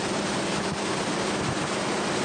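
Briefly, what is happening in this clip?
Motorboat under way: a steady rush of water and wind, with an engine running at a constant drone underneath.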